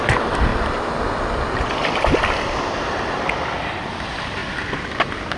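Wind buffeting the microphone over water, with a few short clicks: one near the start, one about two seconds in and one about five seconds in.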